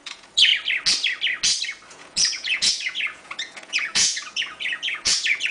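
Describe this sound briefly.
A pair of budgerigars mating, giving a fast, unbroken run of high chirps and chattering warble.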